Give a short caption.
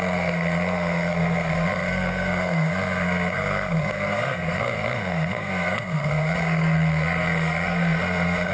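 Yamaha YZ250F dirt bike's 250 cc four-stroke single-cylinder engine running while riding, its revs dipping and climbing several times with the throttle.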